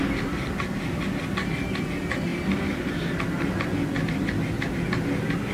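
A plastic grabber tool clicking irregularly, a few sharp clicks a second, as it is rubbed through a cat's fur, over a low steady rustle.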